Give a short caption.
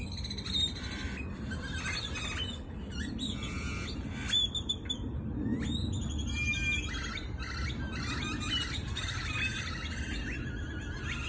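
Lots of birds chirping at once: a dense chorus of overlapping high chirps and rapid repeated notes, with a steady low background rumble underneath.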